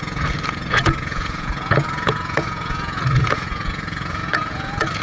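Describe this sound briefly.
Banana boat ride at speed over choppy sea: a steady engine drone from the towing boat under rushing wind and water, broken by irregular sharp knocks and splashes as the boat bounces over the waves.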